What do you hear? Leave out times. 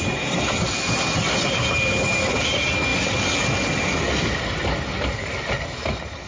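Heritage train running on the rails.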